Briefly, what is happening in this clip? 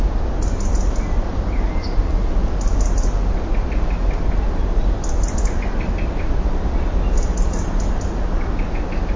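Songbirds singing.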